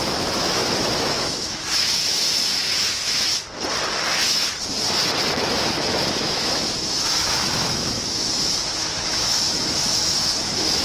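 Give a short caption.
Loud, steady wind rush on the microphone of a Pegasus Quantum 912 flexwing microlight trike in flight, with its Rotax 912 engine running underneath.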